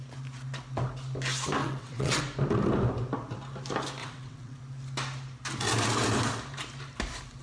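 Impressions four-blade ceiling fan running on low speed: a steady motor hum with scattered light clicks and ticks, and two louder noisy bursts about three and six seconds in.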